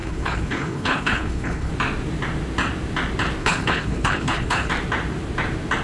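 Chalk writing on a blackboard: a quick, irregular run of short taps and scrapes, about three or four strokes a second, over a steady low room hum.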